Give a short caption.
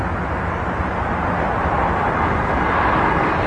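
Steady, even background hiss with no distinct events.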